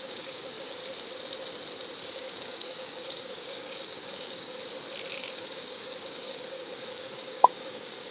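Underwater sound picked up by a camera clipped to a fishing line: a steady hum and hiss, with one sharp pop about three quarters of the way through.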